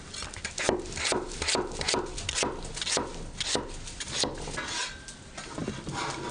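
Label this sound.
spatula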